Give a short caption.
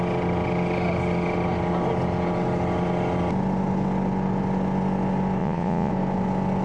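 Steady drone of an aircraft engine in level flight, several held tones at a constant pitch.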